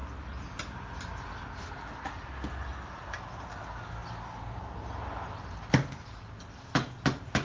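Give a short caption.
Sharp metallic knocks and clicks at a hydraulic shop press during work on a motorcycle crankshaft and connecting rod.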